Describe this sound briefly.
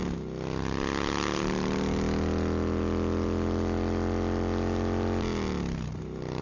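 Motorcycle engine heard from the rider's seat while riding, its note climbing and falling as the bike speeds up and slows.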